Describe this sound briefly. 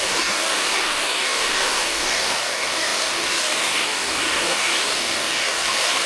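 Roborock Flexi Pro cordless wet-and-dry vacuum running steadily while its cleaning head is pushed across a woven rug: an even rushing noise over a steady motor hum.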